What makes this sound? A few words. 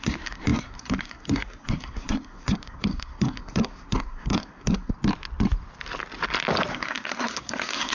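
mallet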